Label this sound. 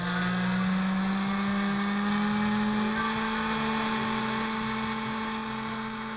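electric motor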